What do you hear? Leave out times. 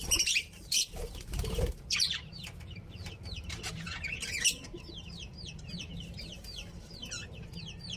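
Budgerigars chattering in short, high chirping bursts.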